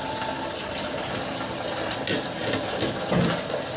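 Knife and plate clacking and knocking on a table as fish balls are handled for slicing: a sharp clack about two seconds in, a light tap, then a heavier knock, over a steady hiss.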